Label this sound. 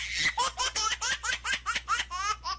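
laughter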